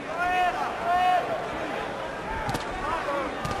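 Boxing arena crowd noise with two loud, high-pitched shouts in the first second and a half and a weaker one about three seconds in, and a few sharp knocks near the end, likely punches landing during the exchange.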